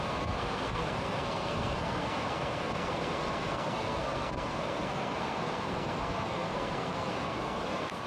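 Sea surf breaking along a pebble beach, a steady wash of noise, with wind on the microphone. A short click a little over seven and a half seconds in.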